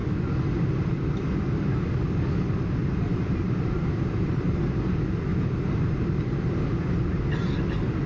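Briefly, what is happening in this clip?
Steady low rumble inside the cabin of a four-engine Boeing 747-400 on final approach: engine noise and rushing air over the fully extended flaps, heard from a seat by the wing.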